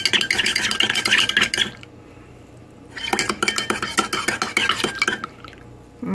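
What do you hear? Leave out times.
Metal spoon stirring coffee in a ceramic mug: rapid clinking of the spoon against the mug's sides, with a ringing tone.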